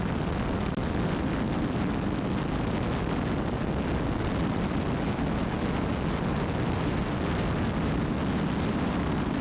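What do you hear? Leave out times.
Wind rushing over a camera mounted outside a moving car at highway speed, mixed with tyre and road noise.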